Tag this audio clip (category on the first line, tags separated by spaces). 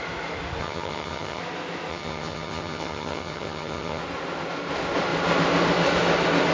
Soundscapes > Urban
nyc train subway still mta